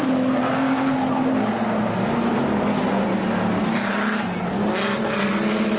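Several speedway stockcar engines running hard on a dirt track, the engine note easing off and then rising again, with bursts of broad noise about three and a half and four and a half seconds in.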